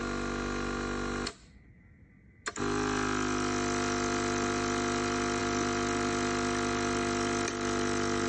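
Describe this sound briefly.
Arid Bilge drying system's newly replaced compressor motor running with a steady hum of several tones.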